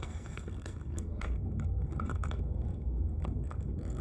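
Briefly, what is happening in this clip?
Plastic film lid being peeled off a clear plastic cake container, with irregular sharp crackles and clicks of the plastic throughout.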